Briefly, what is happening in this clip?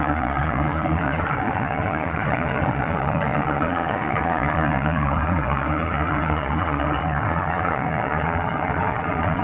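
Kubota 5501 tractor's four-cylinder diesel running steadily under load, driving a PTO straw reaper that cuts stubble and blows the straw into a trailer.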